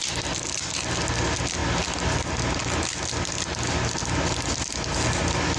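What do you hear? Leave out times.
Continuous crackling and rustling noise, full of small clicks, over a steady low hum.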